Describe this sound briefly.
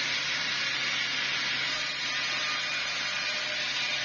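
Large vertical band saw cutting lengthwise through a teak log: a steady rasping hiss of the blade in the wood over the machine's steady low hum.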